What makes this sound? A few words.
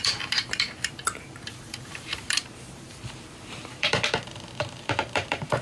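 brush scrubbing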